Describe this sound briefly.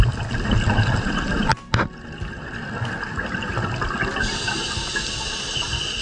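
Underwater sound of a scuba diver's exhaled bubbles rumbling and gurgling in irregular bursts, with scattered sharp clicks.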